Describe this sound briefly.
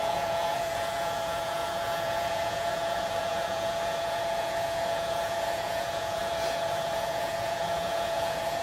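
Handheld blow dryer running steadily to dry freshly applied chalk paste: an even rush of air with a constant whine over it.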